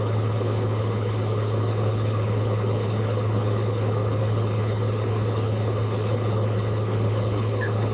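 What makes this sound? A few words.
osprey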